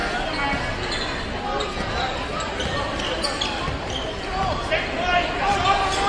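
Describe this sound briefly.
Basketball dribbled and bouncing on a hardwood gym floor during live play, over the indistinct chatter of the crowd.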